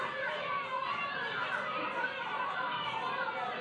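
A gang of boys shouting and yelling over one another on a 1940s film soundtrack, played back in a hall.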